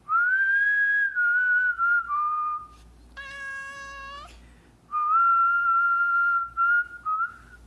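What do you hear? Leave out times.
A person whistling long, held notes, with a cat meowing back between them.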